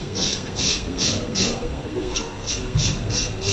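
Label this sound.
safety razor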